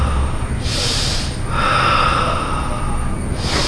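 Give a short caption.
Forceful, audible Sanchin kata breathing.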